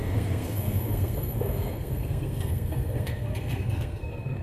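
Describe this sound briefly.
Container wagons of a Pacific National narrow-gauge freight train rolling past: a steady low rumble with intermittent high-pitched wheel squeal.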